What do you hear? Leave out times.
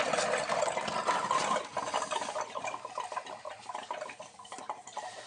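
Clattering and scraping of pliers, a pipe fitting and a plastic tub on a wet tile floor, with water splashing as a radiator pipe is opened and drained.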